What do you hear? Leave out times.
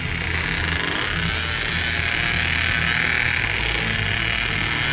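Off-road vehicle engine running steadily as it rides a rough dirt trail, loud and close.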